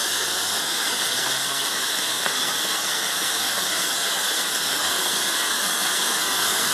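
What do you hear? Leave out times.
35% hydrogen peroxide fizzing and boiling hard around a pyrite-bearing gold-quartz specimen, a steady hiss that does not change. The boiling comes from the peroxide attacking the sulfide minerals on the rock, with no outside heat.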